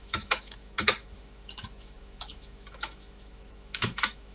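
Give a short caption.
Computer keyboard keys tapped in short runs with pauses between, as numbers are typed into form fields.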